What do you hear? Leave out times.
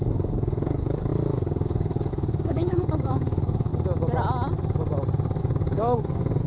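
Motorcycle engine running on a ride, heavily mixed with wind buffeting the microphone.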